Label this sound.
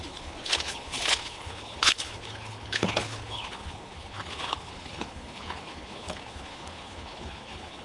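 compost handling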